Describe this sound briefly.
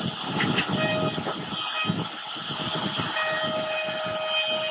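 CNC router carving a relief pattern into a wood panel: the spindle and bit cutting wood make a rough, continuous noise, with a thin whine that comes and goes.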